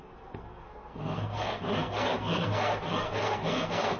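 Japanese hand saw with a coarser set of teeth cutting through a softwood block, starting about a second in. It gives quick, even rasping strokes, about five a second.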